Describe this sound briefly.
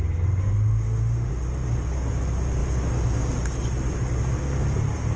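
Off-road vehicle engine running steadily while driving a muddy trail, heard close up from a mount on the vehicle, its note shifting now and then with the throttle. A thin steady high whine sits over it.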